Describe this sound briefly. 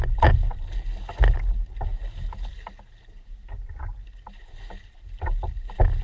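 A hooked halibut thrashing and splashing at the surface beside a plastic kayak, with water slapping against the hull. Irregular sharp knocks and splashy surges sound over a low rumble.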